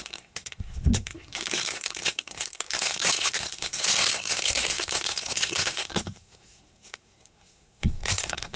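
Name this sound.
foil wrapper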